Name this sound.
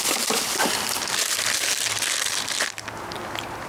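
plastic bag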